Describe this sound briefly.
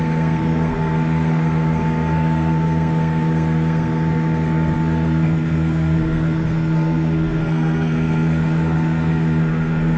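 Boat's outboard motor running steadily at constant speed, a loud even drone over a haze of rushing noise.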